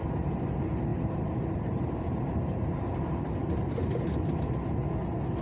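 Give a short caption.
Steady engine and tyre noise of a vehicle driving along a highway, with a faint high whine that wavers in pitch.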